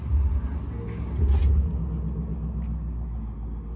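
Classic lowrider car, a 1960s Chevrolet Impala, driving past with a deep engine rumble that swells about one and a half seconds in.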